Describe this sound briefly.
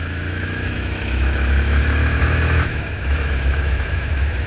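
Yamaha Fazer 250's single-cylinder engine running under way, with wind and wet-road noise.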